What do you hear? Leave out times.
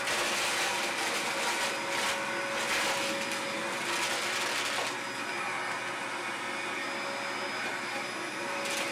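Bissell CleanView Compact Turbo upright vacuum running steadily with an even motor tone.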